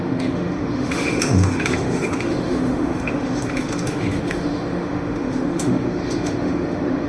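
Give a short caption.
Half a lemon being squeezed by hand into a kadhai of sugar water heating on a gas stove, the juice dripping and splashing into the water.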